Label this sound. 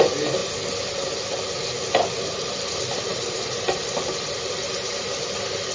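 frying food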